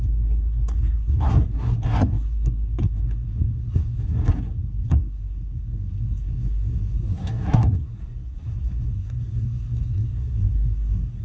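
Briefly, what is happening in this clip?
Steady low rumble with scattered clicks, knocks and scrapes of a hand and tools working at a stuck oil filter under a car.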